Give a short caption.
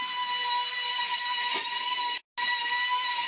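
The small motor of a K'Nex air-powered coaster car, spinning its propeller, gives a steady high-pitched whine with a hiss of moving air.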